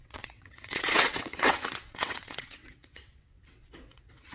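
Magic: The Gathering booster pack wrapper crinkling as it is torn open by hand, loudest about a second in, then quieter rustling of the wrapper and cards.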